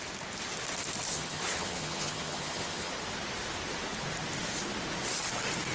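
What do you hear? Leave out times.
Short rustling, hissing bursts.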